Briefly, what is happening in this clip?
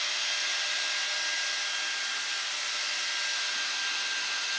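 Hand-held hair dryer blowing steadily: a constant rush of air with a faint high whine, swelling a little as it is moved about near the hair.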